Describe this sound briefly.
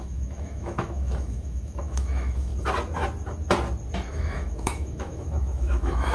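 Small clicks and light rubbing of metal screws and a hard plastic pen handle being turned and fitted by hand, scattered irregularly over a low steady hum.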